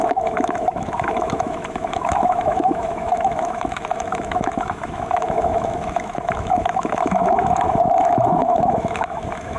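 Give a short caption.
Underwater ambience over a rocky seabed: a continuous crackle of many small clicks over a steady wash of water noise.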